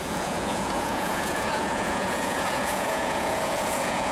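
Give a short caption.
Vienna U-Bahn subway train running, heard from inside the car: a loud, steady rumble of wheels on rails with a faint whine.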